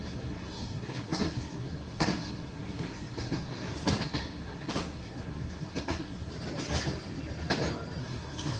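Passenger train running, heard from inside a coach: a steady rumble with a wheel clack over the rail joints about once a second.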